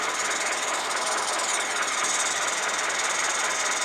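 Gas-fired 16mm-scale Roundhouse Engineering Taliesin live-steam locomotive running steadily on a rolling road: a fast, even stream of exhaust beats mixed with steam hiss.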